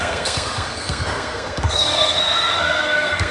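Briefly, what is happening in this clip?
A basketball bouncing and dribbling on a hardwood gym floor during a game, the sound echoing around the large hall, with voices from the court and sidelines throughout.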